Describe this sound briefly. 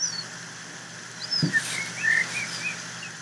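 Small birds chirping and warbling over and over, with a steady low hum underneath and a few sharp clicks.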